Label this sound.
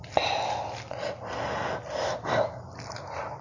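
rice mixing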